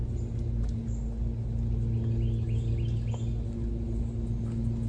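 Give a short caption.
Birds chirping over a steady low hum.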